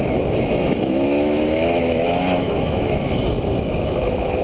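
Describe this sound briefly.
KTM 300 two-stroke enduro motorcycle engine revving up and down over and over as the bike is ridden along a dirt trail.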